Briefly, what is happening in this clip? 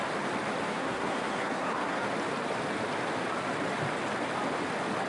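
Steady rush of stream water pouring over a small rocky waterfall into a pool.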